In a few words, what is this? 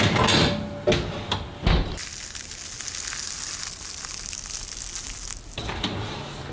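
oven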